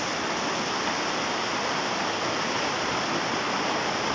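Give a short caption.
Mountain stream rushing steadily over rocks in a small cascade.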